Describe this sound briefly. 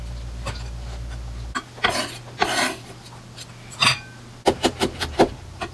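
Kitchen knife slicing radishes on a bamboo cutting board.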